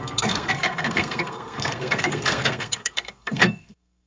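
Tower clock's gear-and-ratchet mechanism clattering with rapid clicks, running on after its overlong bell-ringing test. It thins out, gives a last burst and stops dead about four seconds in.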